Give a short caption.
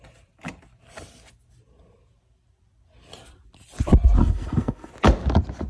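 Plastic seat belt pillar trim panel of a 2022 Honda Civic being pulled free of its clips: a couple of faint clicks.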